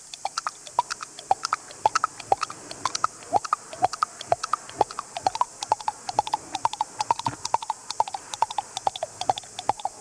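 A performer imitating a horse trotting by mouth: a long run of tongue clicks, about four or five a second, giving a clip-clop hoofbeat rhythm.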